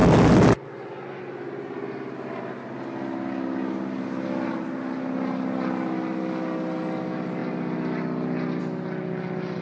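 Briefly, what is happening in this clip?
Boeing PT-17 Stearman biplane's radial engine and propeller with heavy wind noise in the open cockpit, loud and steady.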